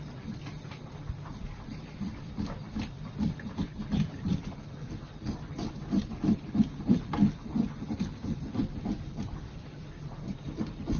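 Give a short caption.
Kitchen faucet running a steady stream of water over black bass in a stainless steel sink.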